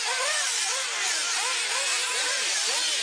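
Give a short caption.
A pack of 1/8-scale nitro RC buggies racing, their small two-stroke glow engines running high-pitched and overlapping, each revving up and down through the corners and straights.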